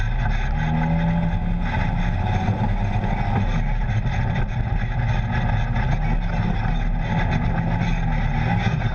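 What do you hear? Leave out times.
Polaris RZR side-by-side's engine running on the move.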